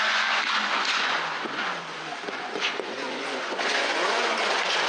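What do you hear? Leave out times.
Rally car engine at high revs.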